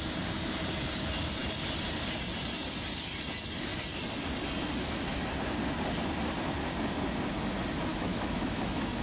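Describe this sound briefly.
Mixed freight train cars rolling past on the rails: a steady loud rumble of steel wheels, with a thin high-pitched squeal from the wheels coming and going over it.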